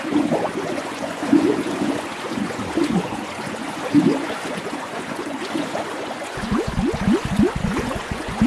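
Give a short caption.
Aquarium water bubbling and gurgling.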